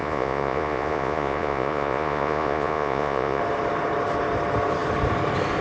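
Crane's engine running steadily at a low, even level, with a faint steady whine over the hum.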